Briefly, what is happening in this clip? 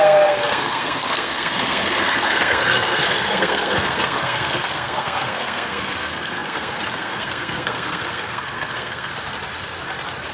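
Sound-equipped HO scale model steam locomotive sounding its chime whistle through its small speaker.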